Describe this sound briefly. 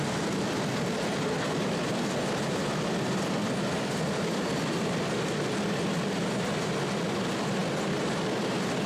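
Heavily loaded open coal wagons of a long freight train rolling past close by: a steady, loud running noise of wheels on the track.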